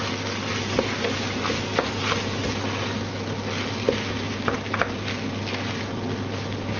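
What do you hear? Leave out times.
Red lentils, bulgur and rice sizzling in oil with diced vegetables and pepper and tomato paste in a stainless steel pot, stirred with a wooden spoon, with small scrapes and ticks against the pot.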